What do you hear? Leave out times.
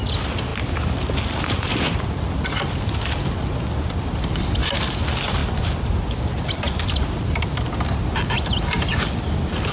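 Loppers cutting branches on a dormant pluot tree: sharp snips and twig snaps at irregular intervals.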